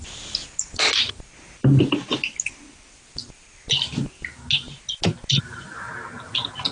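Scattered light clicks and taps as plastic paint squeeze bottles are handled and set down on the table, then a soft, steady rolling as a rubber brayer spreads fluid acrylic paint across a printing plate near the end.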